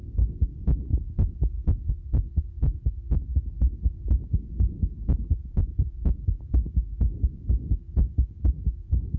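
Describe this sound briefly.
Human heartbeat recorded close up, a continuous run of low thumps with an irregular rhythm: many disordered beats. A faint steady hum sits underneath.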